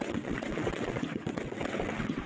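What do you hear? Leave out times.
Aerial fireworks going off in quick succession: a dense, continuous run of sharp pops and bangs from several shells bursting at once.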